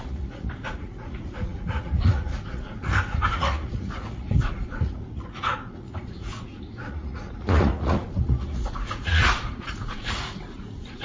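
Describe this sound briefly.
Two huskies play-wrestling: panting and short dog noises, with many sharp knocks and scuffles as they tussle on a couch.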